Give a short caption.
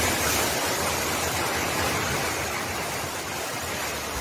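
Multi-storey concrete apartment building collapsing in the earthquake.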